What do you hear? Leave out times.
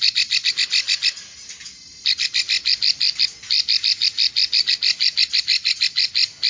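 Female plain prinia (prenjak sawah) giving its long chattering 'klik' call: long runs of rapid, dry, evenly repeated notes, broken by a few short pauses.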